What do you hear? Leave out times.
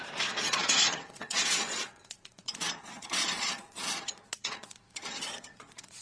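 Iron hook scraping and clanking on the cast-iron rings of a wood-burning cookstove's hob as the rings are lifted off and the fire in the opening is poked.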